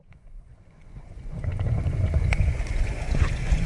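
Underwater sound picked up by a camera below the surface: a steady low rumble of moving water with scattered sharp clicks, fading in over the first second and a half.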